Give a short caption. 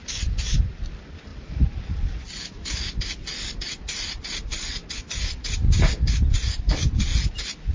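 Aerosol can of Diton Premium bronze spray paint hissing in many short, quick bursts as the colour coat is laid over a primed car wheel cover, with a few low handling knocks.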